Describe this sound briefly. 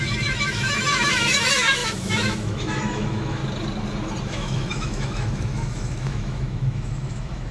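Steady low road and engine rumble heard from inside a moving car's cabin on a highway, with traffic horns honking several times.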